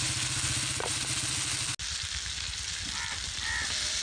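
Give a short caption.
Dove-meat kebab patties frying in butter and ghee in a flat pan, sizzling steadily.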